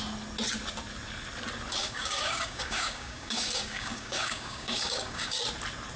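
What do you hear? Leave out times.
Chilli sambal sizzling in a hot stainless-steel wok just after tamarind juice is added.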